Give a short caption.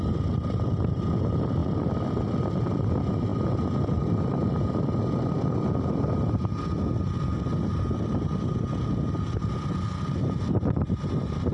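Motorcycle running at a steady cruising speed, its engine noise mixed with heavy wind rush on the microphone and a thin, steady whine.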